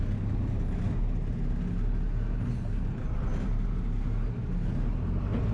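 Bus engine running steadily as the bus drives, a low even drone with road noise. It drops out for a moment near the end.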